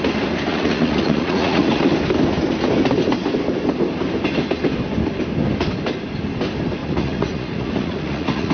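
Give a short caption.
Track sound of a moving passenger train heard on board its last coach.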